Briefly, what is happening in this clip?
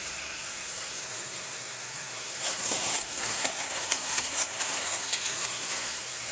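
Cat excavator's diesel engine running steadily while its bucket tears apart and crushes a wood-framed garage: cracking, splintering timber and crashing debris.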